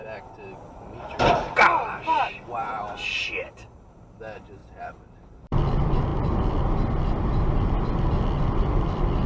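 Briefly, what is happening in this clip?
A car crashing.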